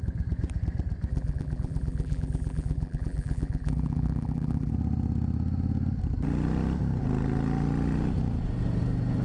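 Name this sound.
motorcycle engine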